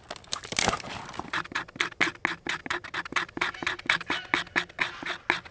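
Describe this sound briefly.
Fire lighting with a ferro rod over birch bark: a long run of rapid, even scraping strokes.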